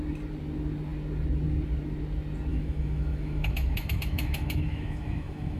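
A quick run of about eight small sharp clicks, then a single click near the end, over a steady low hum.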